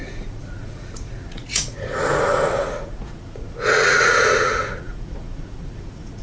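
Two long audible breaths from a man, the second one louder, with a short sharp click just before them.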